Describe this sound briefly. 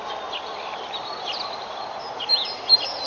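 Outdoor birdsong ambience.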